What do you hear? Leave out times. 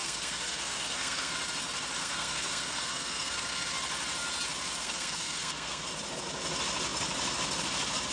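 Homemade bandsaw mill running steadily, its blade sawing through a teak plank, with the sound changing a few times as the board is fed and pulled back.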